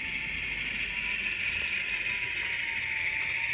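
Model Class 50 diesel locomotive running along the track, a steady whine and hiss that grows gradually louder as it approaches.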